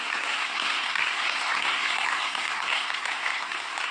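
Congregation applauding: many hands clapping in a steady patter that eases slightly near the end.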